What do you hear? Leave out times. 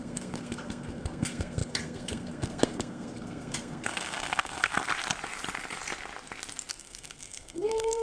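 Shrimp, onion and garlic sizzling in an oiled frying pan, with crackling spits and the scrape and tap of a wooden spatula stirring them.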